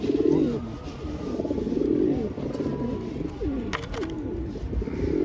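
Domestic pigeons cooing, several deep warbling coos overlapping and swelling every second or two.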